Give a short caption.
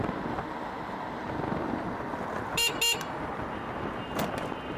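Street traffic heard from a moving e-bike: a steady rush of road and wind noise broken by repeated sharp knocks and bumps.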